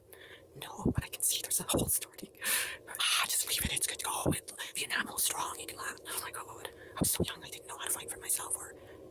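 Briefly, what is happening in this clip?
Close-miked whispering with mouth sounds: lip smacks and tongue clicks scattered irregularly through it, over a faint steady hum.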